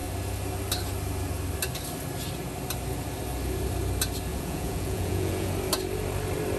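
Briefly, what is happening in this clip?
Noodles stir-frying in a hot wok: a steady sizzle over a low rumble, with frequent sharp scrapes and clinks of a metal spatula against the wok.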